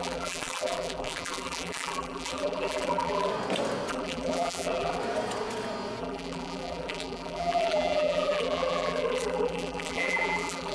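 Trading cards being handled and flipped through by hand, with a few light clicks and rustles, under faint background talk.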